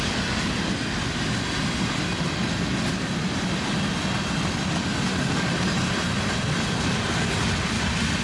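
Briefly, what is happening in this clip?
Freight train of autorack and tank cars rolling past at steady speed: a steady low rolling noise of steel wheels on the rails.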